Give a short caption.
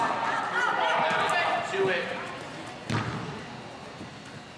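Indoor soccer match in a large echoing hall: a ball kicked and thudding a few times, sharp impacts standing out, with players and spectators shouting in between.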